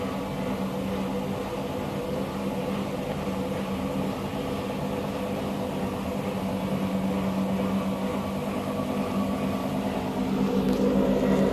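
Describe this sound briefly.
Empty front-loading washing machine running its wash cycle, the drive motor humming steadily as the drum turns.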